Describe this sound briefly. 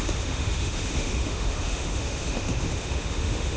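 Miniature steam train running on its track, heard from aboard.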